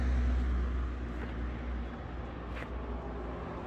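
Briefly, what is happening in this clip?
Road traffic.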